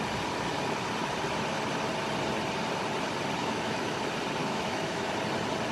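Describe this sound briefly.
International DT466 7.6 L inline-six turbo diesel engine idling steadily, with a steady whine over the engine note.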